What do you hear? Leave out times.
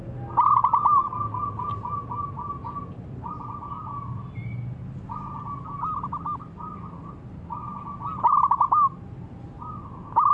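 Zebra doves cooing.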